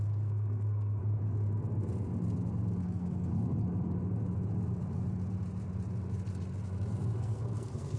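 Steady low drone of a car driving on a highway, heard from inside the cabin. Near the end, rain starts hitting the windshield and adds a hiss.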